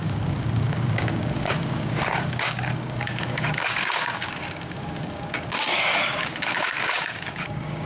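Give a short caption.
Toy sniper rifle being worked and fired at small targets: a quick irregular series of sharp clicks and snaps, with a low hum underneath in stretches.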